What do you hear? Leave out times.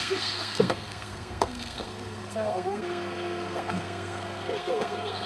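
Track-laying work on a miniature railway: scattered metal clicks and knocks.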